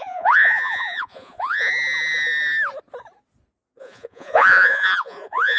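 A child screaming: four high-pitched shrieks, each held at a steady pitch, the second the longest, with a short pause in the middle.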